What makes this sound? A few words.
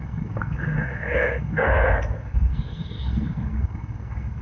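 sniff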